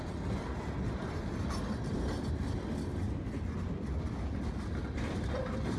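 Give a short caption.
Freight cars rolling past at speed: a steady rumble of steel wheels on the rails, with rapid clickety-clack over the rail joints.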